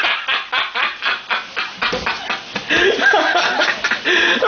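People laughing hard in quick, rhythmic bursts of about five a second, then breaking into higher, wavering laughter from about three seconds in.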